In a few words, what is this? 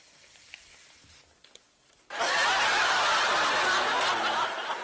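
audience laughter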